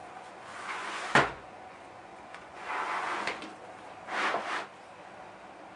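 A heavy 7–8 oz side of leather and a cutting mat being handled on a wooden table: a rustling drag that ends in a sharp slap about a second in, then two shorter scraping slides.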